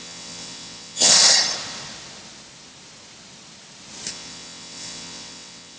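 A single quick swish of spray about a second in, fading within half a second: holy water flicked from an aspergillum over the wedding rings as they are blessed. Two faint clicks follow near the end.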